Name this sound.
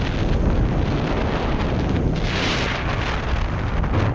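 wind noise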